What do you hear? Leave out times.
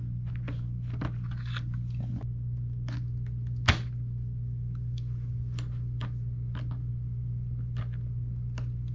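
Hand tin snips clipping small bites out of a plastic rear fender, heard as scattered sharp snaps and clicks.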